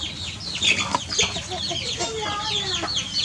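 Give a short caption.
Chickens clucking and cheeping: a steady stream of quick, high, falling chirps.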